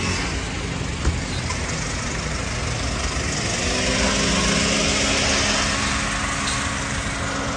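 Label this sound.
traffic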